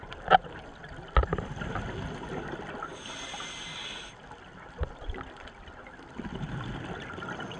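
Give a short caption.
Scuba regulator breathing heard underwater through a camera housing.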